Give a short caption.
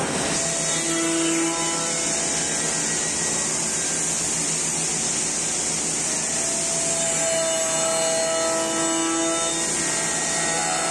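Bacci Master CNC machining centre's spindle running and routing a curved wooden chair part. It is a steady high whine with lower tones that come and go as the cutter moves over the wood.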